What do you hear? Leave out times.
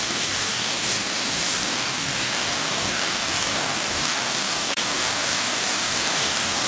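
Waterfall rushing.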